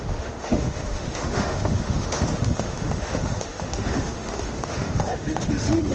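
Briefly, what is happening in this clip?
Graziella bicycle rolling fast over a steel-grating bridge deck: the tyres and the grating set up a continuous clattering run of quick, irregular knocks, with the bike itself rattling.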